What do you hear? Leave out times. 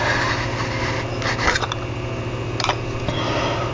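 A clear plastic container holding a small action figure being handled and tipped: plastic rubbing and rattling.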